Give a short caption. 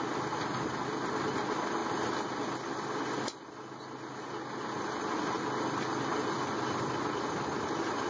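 The four-cylinder diesel engine of a 1971 Mercedes L508D tow truck idling steadily.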